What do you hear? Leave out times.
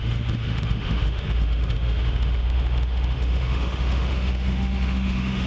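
A 2005 Ford F-250 Super Duty pickup's engine idling steadily.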